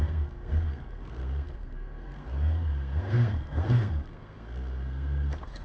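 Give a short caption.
Mini drag car's engine heard from inside the car.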